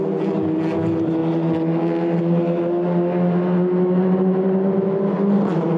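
Track sound of TCR touring cars' turbocharged four-cylinder engines running at high revs, a steady engine note that holds its pitch and rises only slightly.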